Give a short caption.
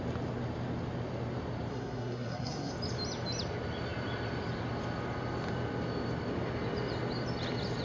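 Diesel locomotive's engine running steadily as it moves a cut of covered hopper cars slowly through a rail yard. The car wheels squeal on the rails in high, wavering tones that come and go.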